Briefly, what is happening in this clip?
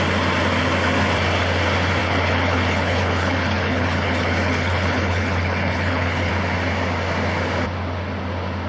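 Inland tanker barge passing close by: its engine drones steadily, growing stronger as the stern comes past, over a constant rushing of water along the hull.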